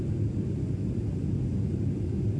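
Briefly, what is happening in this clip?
Airliner cabin noise during the descent: the jet engines and rushing air make a deep, steady rumble with no change.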